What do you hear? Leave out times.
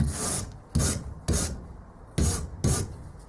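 Hand wire brush scrubbed back and forth over a crusted metal piece, scraping off the residue.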